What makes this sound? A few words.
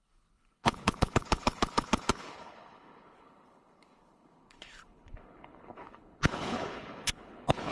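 pistol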